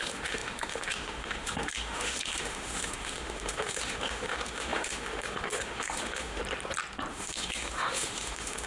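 Close-miked eating sounds: a person chewing biryani and biting into a roasted chicken leg, with many sharp, irregular mouth clicks.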